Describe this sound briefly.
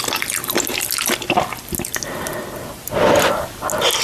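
Close-miked mouth sounds of eating saucy Korean-style instant noodles: wet slurping of noodle strands and chewing, full of quick irregular smacks and clicks.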